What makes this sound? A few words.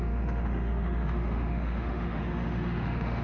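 excavator engine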